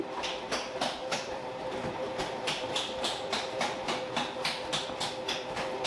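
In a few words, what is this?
spatula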